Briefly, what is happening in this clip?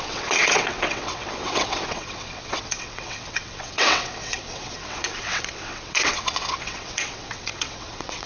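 Metal clicks, clanks and rattles of an aluminium folding bike being unfolded by hand, its frame and handlebar-stem hinges swinging open and parts knocking together.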